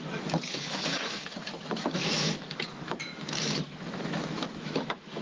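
Mainsheet rope hauled hard through the pulley blocks of a Hobie 16 catamaran, a test of rig tension: many sharp clicks, with two louder rasping rushes of rope about one and a half and three seconds in.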